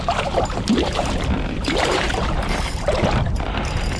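Water splashing and gurgling as a hooked redfish struggles at the surface beside a kayak.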